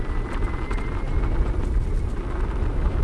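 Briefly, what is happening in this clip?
Heavy wind buffeting on the microphone and tyre rumble from a Veteran Patton electric unicycle riding fast over a dirt trail.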